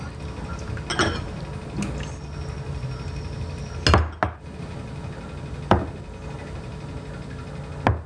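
Metal ladle clinking against ceramic soup bowls and bowls knocked down onto the countertop while soup is ladled out: a few sharp clinks and knocks, the loudest about halfway through and two close together near the end.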